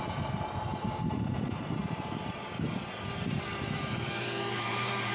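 Bixler 2 RC plane's electric motor and propeller whining steadily, heard with wind buffeting on a wing-mounted camera; the sound grows louder toward the end as the plane passes low over the field.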